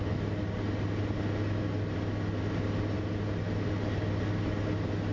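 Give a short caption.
Tecnam P92 Echo Super's Rotax 912 flat-four engine and propeller running at a steady, constant power setting: an even drone with a strong low hum that does not change in pitch or loudness.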